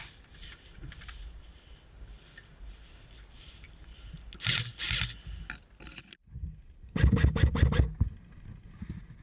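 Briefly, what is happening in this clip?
Three short bursts of airsoft gun fire, rapid clicking shots.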